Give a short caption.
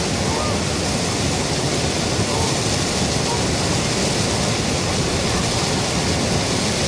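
Steady, even rushing of water pouring over a dam.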